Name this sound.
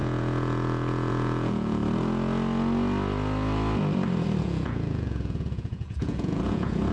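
scooter engine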